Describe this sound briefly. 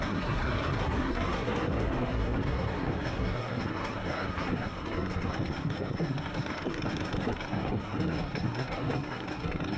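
Wooden roller coaster train rolling out of the station and climbing the chain lift hill, with a steady clattering and clicking from the lift chain and the train on the wooden track.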